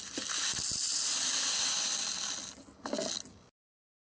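Konapun rice-powder granules pouring from a paper packet into a plastic toy rice cooker bowl: a steady hiss for about two and a half seconds, followed by a few light clicks and a rustle of the packet.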